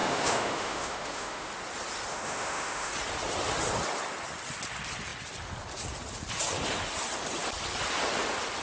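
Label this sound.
waves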